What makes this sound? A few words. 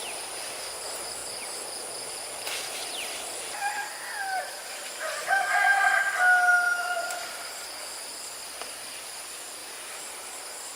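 rooster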